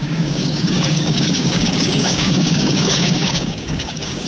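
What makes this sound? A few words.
horses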